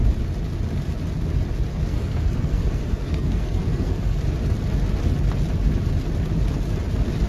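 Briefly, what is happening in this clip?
Heavy rain beating on a car's roof and windshield, heard from inside the moving car over a deep, steady rumble.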